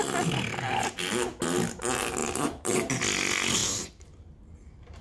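Loud breathy mouth noises from a person, coming in quick bursts and stopping suddenly about four seconds in.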